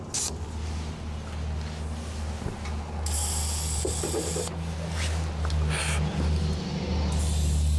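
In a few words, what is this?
spray can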